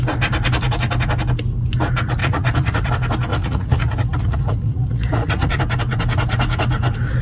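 A coin scraping the latex coating off a paper scratch-off lottery ticket in quick, repeated strokes, with short pauses about one and a half and four and a half seconds in.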